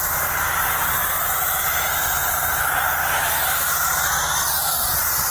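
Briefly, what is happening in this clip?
A low steady motor hum.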